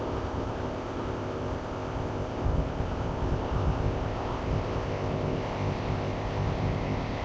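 Steady rush of fast, off-coloured river water running over rocks and through riffles, with some wind buffeting the microphone.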